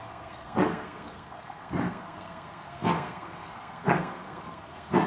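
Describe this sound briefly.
Steam locomotive exhaust beats from a train working out of sight.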